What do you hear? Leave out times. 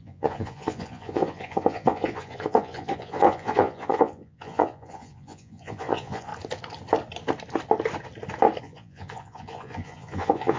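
Mixed-breed dog eating brown rice and egg with vegetables from a plastic bowl.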